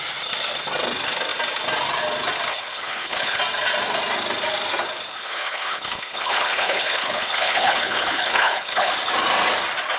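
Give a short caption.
Electric demolition hammer on a Makinex Jackhammer Trolley, running continuously as its chisel blade strips floor tiles off concrete, with a few brief dips in the hammering.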